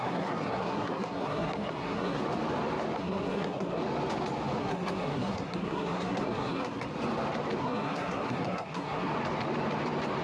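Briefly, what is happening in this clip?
Miniature railway train running steadily along the track, wheels rattling on the rails, heard from an open passenger carriage.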